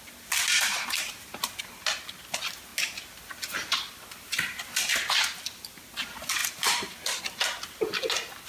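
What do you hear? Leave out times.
A Labrador's claws clicking and scuffing irregularly on a hardwood floor as it moves about, turns and pounces on a cherry tomato.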